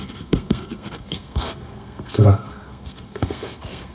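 Stylus tip tapping and scratching on a tablet's glass screen while handwriting, in a string of short sharp clicks. A brief murmur of voice comes about two and a half seconds in.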